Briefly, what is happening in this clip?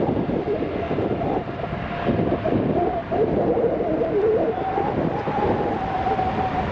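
Jet engines of a Boeing 787 airliner running on the runway: a loud, steady rumble with wavering whining tones, buffeted by gusts of wind on the microphone.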